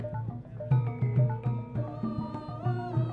Concert of a gamelan ensemble in the back yard of an abandoned hospital in the evening of the opening day of Biennale Mediations
Poznan, Poland, 11 September 2010, 21:01